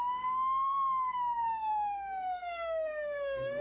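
Siren wailing in one slow sweep: the pitch rises for about a second, falls for about two and a half seconds, then starts to climb again near the end.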